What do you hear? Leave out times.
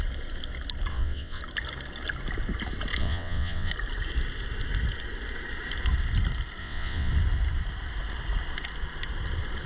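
Underwater sound picked up by a GoPro in its housing while snorkelling over a reef: a continuous muffled rush and low surging rumble of water, with scattered faint clicks and a steady high hum.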